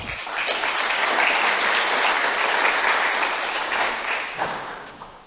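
Audience applauding, starting about half a second in and dying away near the end, after a brief laugh at the start.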